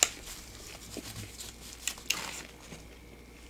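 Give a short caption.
Close-miked chewing and biting of tacos, with a few sharp mouth clicks and smacks.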